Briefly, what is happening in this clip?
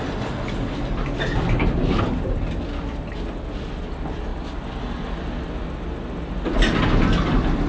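Orona passenger lift in use.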